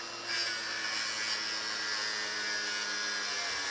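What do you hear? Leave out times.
Hilti AG 4S-A22 22 V brushless cordless angle grinder running.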